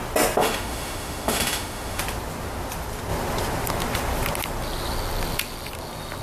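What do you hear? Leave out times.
A handful of sharp clicks and knocks at irregular intervals over a steady low hiss.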